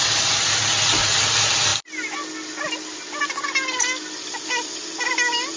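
Steady hiss of a pan of water boiling on a stove, cutting off abruptly about one and a half seconds in. After that, quieter short high gliding calls sound over a low steady hum.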